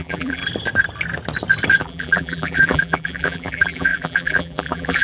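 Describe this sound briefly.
A small bell on a walking horse's harness jingling over and over with the animal's stride, among scattered clicks of hooves on a stony trail.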